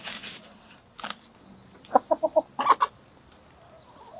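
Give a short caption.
Domestic hens clucking.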